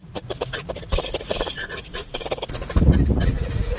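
A spoon knocking and scraping against a metal cooking pot of boiled egg yolks, making a quick irregular run of clicks. A short low rumble comes about three seconds in.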